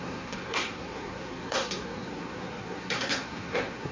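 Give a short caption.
Metal spatula clanking and scraping against a metal wok as fried rice is scooped.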